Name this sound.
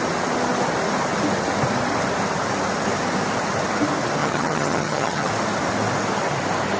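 rushing noise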